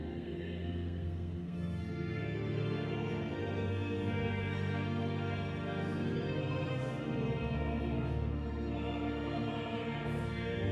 Fragment of a mass in de Cathédrale de Notre Dame (3). Binaural recording.
Paris, France, 10 September 2010